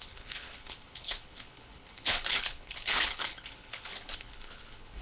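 Wrapper of a Panini Revolution trading card pack crinkling in the hands as the pack is opened and the cards are pulled out, in a run of short crackles that are loudest about two and three seconds in.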